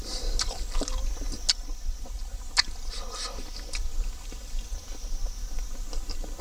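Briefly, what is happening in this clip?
Close-up eating sounds: wet chewing and lip-smacking of pork ribs and rice, with many sharp mouth clicks, and fingers squishing rice and meat on the plate.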